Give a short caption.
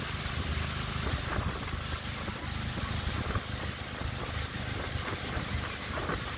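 Motorboat running steadily at towing speed, its engine drone under the rush of water churned up in the wake.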